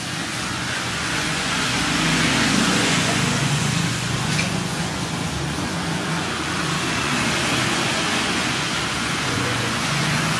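Motor vehicle engine hum and road noise, swelling about two and a half seconds in and again near the end.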